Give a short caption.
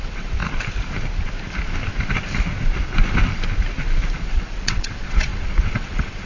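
Mountain bike rolling along a sandy dirt singletrack: tyre rumble and rattle of the bike, with wind buffeting the microphone.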